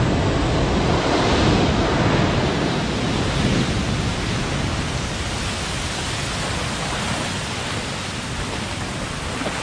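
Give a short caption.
Ocean surf breaking and washing up a sandy beach, with wind rumbling on the microphone.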